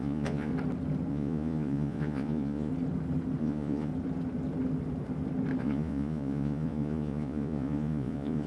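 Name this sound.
dishwasher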